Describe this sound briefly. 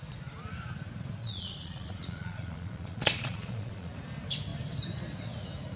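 Outdoor ambience: birds chirping with short high calls and a few downward-sliding whistles over a steady low rumble.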